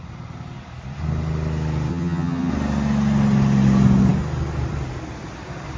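Kenworth prime mover's diesel engine running as the truck and its trailers drive past. It builds from about a second in to its loudest around four seconds, then fades.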